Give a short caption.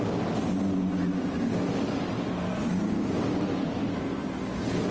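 Car engines idling inside a large hall, their note shifting slightly now and then.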